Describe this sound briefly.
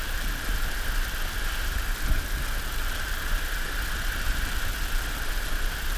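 Wind rumbling on the microphone, with a steady faint high hiss and no distinct event.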